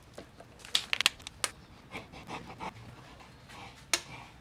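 A plastic bottle being squeezed and let go, crackling, with puffs of air and a few sharp plastic clicks about a second in and near the end. The bottle is a homemade suction pump drawing old clutch fluid out of the reservoir through a hose.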